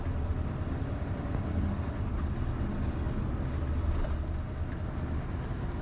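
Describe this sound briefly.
Scania V8 diesel truck engine running steadily while driving, heard inside the cab as a low rumble mixed with road noise.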